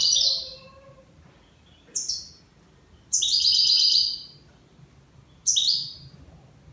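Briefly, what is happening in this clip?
A nine-month-old caged goldfinch singing in repeated phrases of fast, high twittering.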